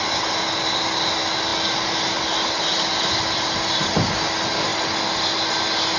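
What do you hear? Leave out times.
Small electric hoist motor of a model lift bridge running with a steady hum, with faint clicks and rubbing from the cables and sheaves.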